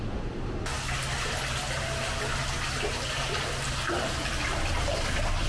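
Small fountain jet in an indoor pond splashing steadily, starting about half a second in.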